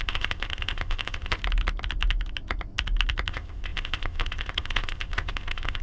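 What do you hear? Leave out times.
Continuous typing on a Mode65 aluminium stack-mounted custom mechanical keyboard with lubed Gazzew Boba U4T tactile switches, a POM plate and GMK keycaps: a dense stream of keystroke clacks with a few brief pauses.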